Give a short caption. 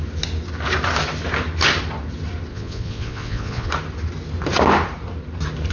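A paperback coloring book being handled on a wooden tabletop: its pages turning and rustling, with a few sharp knocks of the book and hands against the table.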